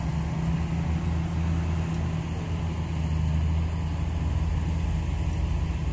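Komatsu D155A crawler bulldozer's diesel engine running with a steady low drone.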